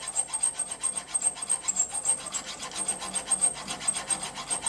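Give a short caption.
Flat hand file rasping back and forth across a small steel drill rod in steady, continuous strokes, cutting a flat. The file's safe edge rides against the flange of the filing rest's rollers.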